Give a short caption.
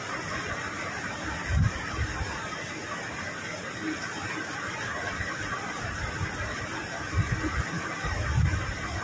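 Steady hiss under quiet eating sounds: rice being mixed and eaten by hand.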